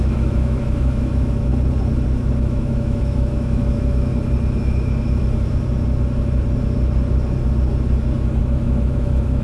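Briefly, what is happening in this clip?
Inside a Bombardier Desiro Classic (DB class 642) diesel railcar under way: steady low rumble of its diesel engines and wheels running on the track.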